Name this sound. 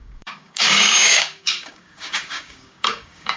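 power drill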